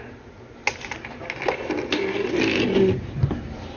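Handling noise from a plastic toy airliner on a wooden tabletop, with a sharp click about a second in. Then a low, wavering, voice-like drone that drops in pitch near the end.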